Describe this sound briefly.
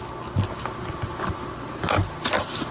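Fingers handling and adjusting a phone camera at close range: scattered soft taps, rubs and scrapes on the device.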